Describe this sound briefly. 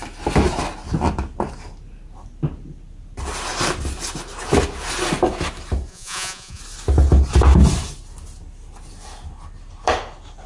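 Cardboard tablet packaging being handled on a wooden table: irregular rustling and scraping of cardboard, with a few sharp knocks as the boxes are set down.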